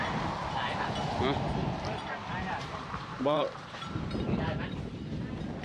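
A man laughs briefly about three seconds in, with scattered voices, over a loud, steady rushing background noise.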